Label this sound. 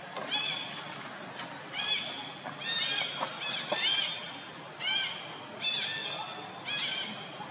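animal calls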